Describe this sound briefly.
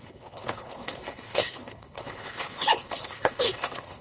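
Rustling and crinkling of things being handled.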